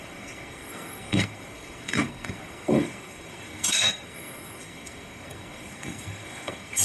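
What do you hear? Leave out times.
A few scattered light knocks and clinks over quiet room tone.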